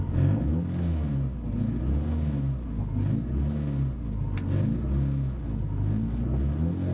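Peugeot 106 Group A rally car's engine blipped over and over while the car sits still, the revs rising and falling about once a second as it is held ready at the stage start. A single sharp click is heard about halfway through.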